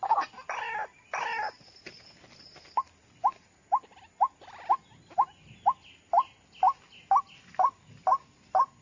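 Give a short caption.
White-breasted waterhens calling.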